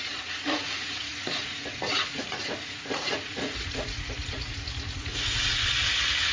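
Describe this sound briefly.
Steel spatula scraping and tapping in a wok as sliced shallots fry in oil.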